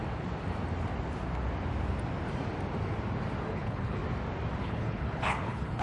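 A dog barking twice, two short sharp yaps about half a second apart near the end, over a steady low rumble of city traffic.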